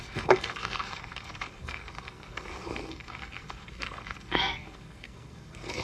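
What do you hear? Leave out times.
Someone eating a chicken wing close to the microphone.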